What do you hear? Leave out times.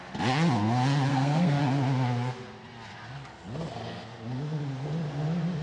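Honda CRF450 motocross bike's single-cylinder four-stroke engine being ridden hard, its note rising and falling over and over as the throttle opens and closes and the rider shifts gears.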